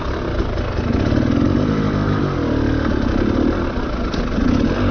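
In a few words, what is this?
dirt bike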